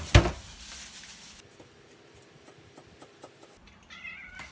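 A sudden loud knock about a third of a second in, followed by a few light clicks, then a short, wavering meow from a ginger cat near the end.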